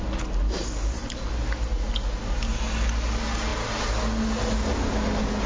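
Eating sounds: a few sharp clicks early on, then noodles slurped up from chopsticks in the last few seconds, over a steady low rumble.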